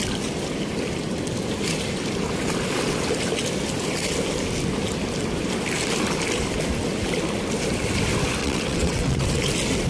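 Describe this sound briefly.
Steady rush of overflowing river water pouring through a weir's sluice gate, with faint scattered ticks over it.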